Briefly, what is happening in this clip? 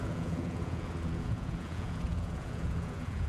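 Sikorsky S-92A twin-turbine helicopter running on the ground with its main rotor turning: a loud, steady drone of rotor and engines.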